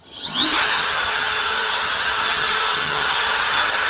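CNC machine's compact router switched on: its motor spins up with a fast rising whine about half a second in, then runs steadily at full speed with an even, hissing whine.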